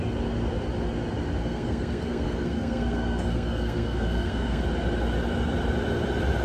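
JR East 209 series 500 electric commuter train pulling away from the platform: its traction motors hum and whine over the rumble of wheels on rails, growing louder toward the end as it gathers speed.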